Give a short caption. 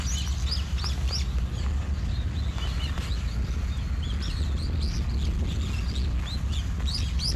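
Wild birds chirping and calling in many short notes.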